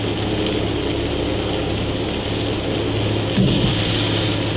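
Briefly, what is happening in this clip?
Burger patties and eggs sizzling on a flat steel griddle, with scattered sharp clicks and scrapes of a metal spatula against the griddle.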